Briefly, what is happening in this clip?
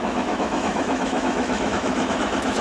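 Steam locomotive hauling a freight train of mineral wagons, growing steadily louder as it approaches and passes at close range with a rapid beat of exhaust and wheel noise. After it goes by, the lower rumble and clatter of the wagons rolling past carries on.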